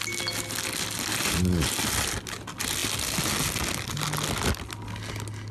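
Thin clear plastic bag of wax melts crinkling as hands open and handle it.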